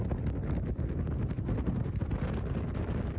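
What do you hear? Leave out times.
Heavy wind buffeting the microphone over the rush of water and the running of the boat's 115 hp outboard motor as the motorboat travels at speed.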